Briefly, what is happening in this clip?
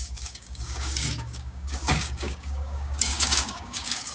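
Small hard objects being handled, clinking and knocking irregularly, as the contents of a salvaged first-aid kit are sorted through and worked on.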